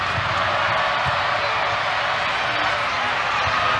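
Stadium crowd noise: a steady wash of many voices from a large crowd in the stands.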